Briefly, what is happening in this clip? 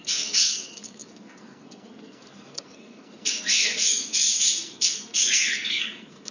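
Budgerigars in a clay nest pot giving bursts of harsh, noisy chatter mixed with short chirps, in about five loud spells with brief pauses between them.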